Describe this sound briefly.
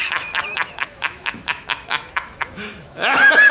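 A man laughing hysterically in a film clip.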